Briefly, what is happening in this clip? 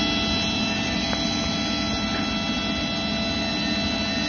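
Steady electric hum with several fixed tones from a Videojet 43S inkjet printer's ink system running while the used cleaning fluid is pumped out into a waste bucket.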